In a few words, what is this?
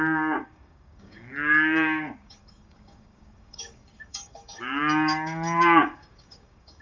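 cow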